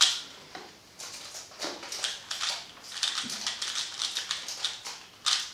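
A plastic 3x3 speed cube being turned fast during a timed solve: rapid clicking and clacking as the layers snap round, in quick flurries with short pauses between them.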